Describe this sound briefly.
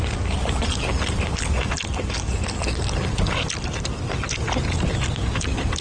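Close-miked eating sounds: a person biting and chewing grilled chicken, with wet mouth clicks and smacks.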